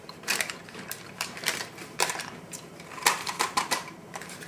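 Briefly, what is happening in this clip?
A person chewing dry, crunchy crumbs of an oatmeal biscuit block close to the microphone.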